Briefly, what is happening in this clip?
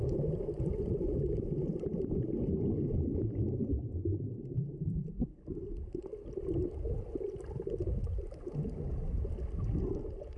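Muffled underwater rumble and sloshing of water moving around a GoPro's waterproof housing while it is held below the surface by a swimmer.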